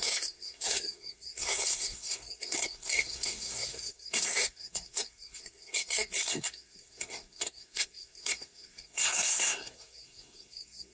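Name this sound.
spatula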